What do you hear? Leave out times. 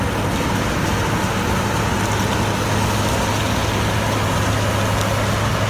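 New Holland combine harvester running steadily while harvesting sunflowers: a deep engine hum under the rushing noise of the header and threshing, growing slowly louder as it nears.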